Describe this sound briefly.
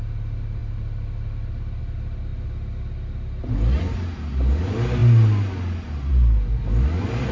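Mini Cooper S R56's turbocharged N18 four-cylinder engine on a test drive, running on new spark plugs and coil packs fitted to cure a misfire. Engine pitch climbs and drops again and again as the car accelerates through the gears in three runs.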